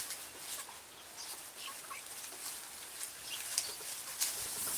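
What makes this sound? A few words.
pouring water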